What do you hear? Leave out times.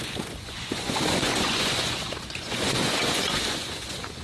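Dwarf Alberta spruce being ripped out of the ground with a tow strap.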